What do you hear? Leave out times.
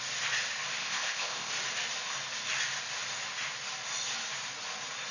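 Numbered lottery balls rattling and tumbling inside three hand-cranked metal wire-cage drums, a dense continuous clatter.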